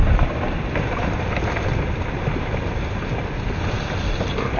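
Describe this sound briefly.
Rockfall tumbling down the flank of Paluweh volcano's lava dome: a continuous low rumble with faint clatters of falling rock and wind on the microphone.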